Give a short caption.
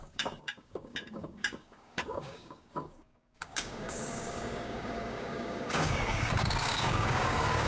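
Tools and parts clicking and clanking during an oil-filter change on a semi truck's diesel engine.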